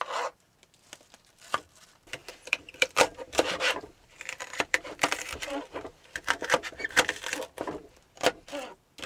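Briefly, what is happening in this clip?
Irregular rustling, crinkling and sharp knocks, the sound of things being handled and moved about.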